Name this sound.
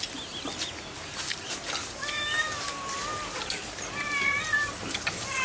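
cat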